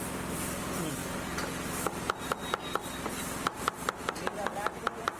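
Large knife rapidly chopping cauliflower and onion on a wooden board, quick regular knocks about five a second that start about one and a half seconds in.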